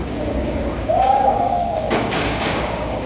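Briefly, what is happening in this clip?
Airsoft guns firing in bursts in an indoor arena.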